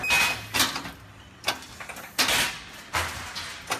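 Station fare gates: a short beep near the start, then a run of quick whooshing clacks as the gate paddles swing open and shut for passing riders.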